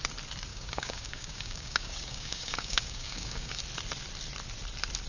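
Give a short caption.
Wood fire crackling: a steady low rumble with frequent irregular sharp pops and snaps.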